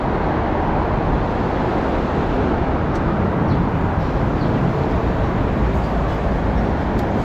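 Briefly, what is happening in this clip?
City street traffic heard from a moving bicycle: a steady rush of road noise, with car and bus engines passing and fading.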